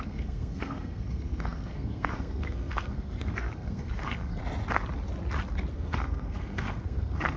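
Walking footsteps crunching on a gravel path, a steady stride of about three steps a second, over a low steady rumble.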